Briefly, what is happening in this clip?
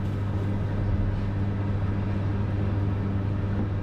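Grated potato cakes frying gently in oil in a pan, an even sizzling hiss, over a steady low hum. A few light clicks from handling the pan and rings.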